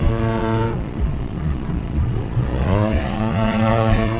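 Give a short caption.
Model aerobatic plane's motor and propeller buzzing, its pitch rising and falling again and again as the throttle is worked through 3D manoeuvres.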